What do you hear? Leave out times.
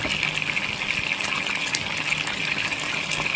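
Marinated chicken halves pan-frying in shallow oil, sizzling steadily with scattered small crackles and pops.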